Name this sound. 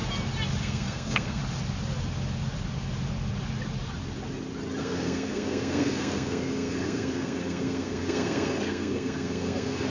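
sea waves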